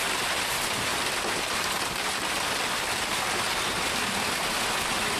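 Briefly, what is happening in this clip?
Steady heavy rain, with scattered sharp ticks throughout. Under it, a knife blade shaves curls off a soft, dry wood spatula blank.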